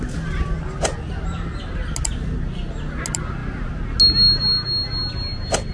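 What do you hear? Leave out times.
Market ambience: a low murmur of voices and background rumble, broken by a few sharp clicks, some in quick pairs.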